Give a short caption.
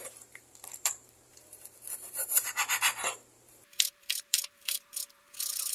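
Large kitchen knife slicing raw beef into thin strips on a cutting board: repeated short slicing and scraping strokes, with sharp taps of the blade against the board.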